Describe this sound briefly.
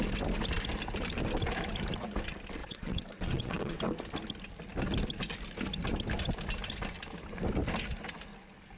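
Mountain bike riding down a bumpy dirt trail, picked up by a handlebar-mounted camera.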